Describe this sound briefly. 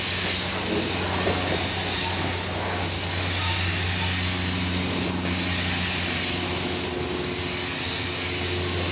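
Paint spray gun hissing steadily as paint is sprayed onto the wall, over a steady low motor hum.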